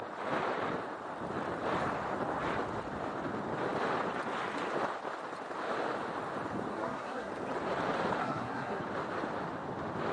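Wind rushing over the microphone of a camera on a moving bicycle, rising and falling in gusts.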